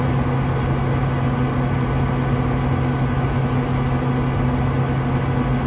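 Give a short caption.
Steady hum and whir of a running desktop computer's fans and power supply: a constant low hum with a few faint steady tones over an even hiss.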